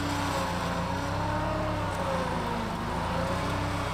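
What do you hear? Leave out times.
Mahindra compact tractor's diesel engine running under load as it drives with its front loader, the engine pitch rising and falling.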